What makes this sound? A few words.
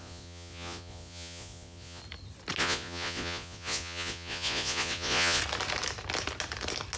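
plastic packaging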